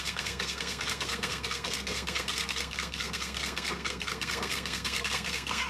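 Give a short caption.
Butter mixture being beaten by hand with a whisk in a mixing bowl: fast, steady, continuous strokes with no pause.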